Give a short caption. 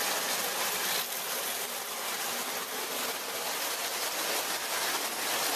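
Several O-gauge three-rail toy trains running on tubular metal track, a steady rolling clatter and motor whir.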